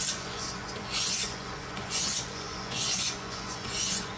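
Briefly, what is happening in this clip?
Wicked Edge 400-grit diamond stones drawn across a clamped knife blade's edge.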